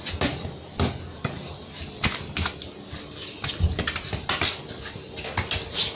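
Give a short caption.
A football being tapped, kicked and bounced on a concrete floor, with the player's footsteps.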